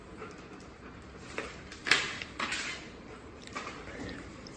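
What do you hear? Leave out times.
Plastic water bottle crackling and crunching in two dogs' mouths as they grab and tug at it, in irregular sharp snaps.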